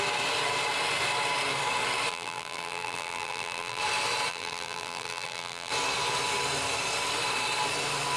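Handheld immersion blender running steadily, submerged in a pot of vegetable soup and puréeing the chunks of squash and vegetables into a creamy soup.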